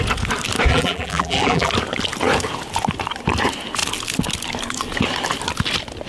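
Black Labrador Retriever panting and sniffing hard right at the microphone, in irregular breathy bursts. A few sharp knocks come through, about a second in, near the middle and again a little later.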